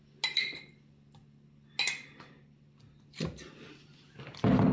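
Metal spoon clinking against a glass jam jar, two short ringing clinks as jam is scooped out, then duller knocks of the spoon against the pastry and baking tray, the loudest near the end. A low steady hum runs underneath.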